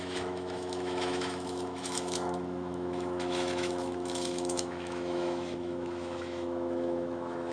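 Small stones and gravel clicking and rustling as they are scooped up and handled in gloved hands, a few faint clatters scattered through. Under them runs a steady low mechanical hum.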